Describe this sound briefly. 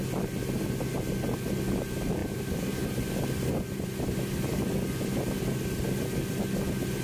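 Speedboat engine running steadily under way, a constant drone heard from inside the covered passenger cabin, with wind rushing past.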